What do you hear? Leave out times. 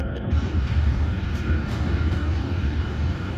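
Freight train of covered hopper wagons rolling past close by: a steady low rumble of wheels on rail.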